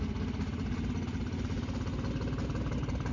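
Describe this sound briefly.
Engine of a drag-race Chevrolet Vega, a V8 swap, idling loudly and steadily.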